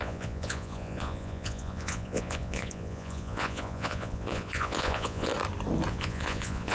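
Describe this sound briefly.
Close-miked chewing and wet mouth sounds of a person eating rice and chicken curry by hand.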